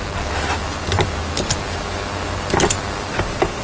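Cat grooming itself, licking its fur: a few short, irregular wet clicks of the tongue.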